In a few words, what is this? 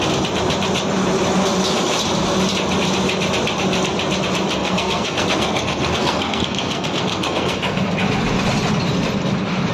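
truck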